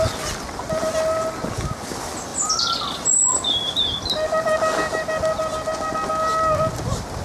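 Fox-hunting horn blown in three long held notes, the huntsman's call hunting the hounds on after a fox. A bird calls once about halfway through.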